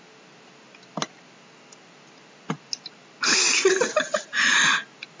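A few single computer mouse clicks, then a breathy laugh in two loud puffs of air starting about three seconds in.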